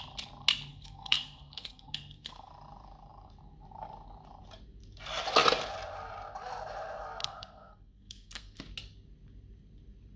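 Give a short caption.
Plastic toy grabber claw clicking and a chocolate bar wrapper crinkling as the bar is dragged, in a scattered run of sharp clicks.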